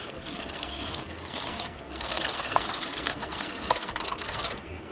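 Wire whisk beating wet gram-flour (besan) batter in a bowl: a rapid, wet scraping and clicking of the wires against the bowl and through the batter. It breaks off briefly about two seconds in and stops shortly before the end.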